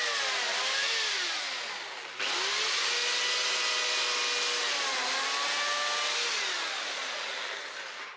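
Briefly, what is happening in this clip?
Corded electric chainsaw cutting into a wooden log. Its motor whine drops in pitch whenever the chain bites into the wood and rises again as it frees. The saw runs in three stretches, each starting abruptly.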